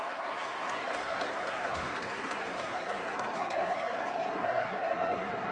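Arena crowd applauding in a steady wash of clapping, with one long held call from the crowd standing out about halfway through.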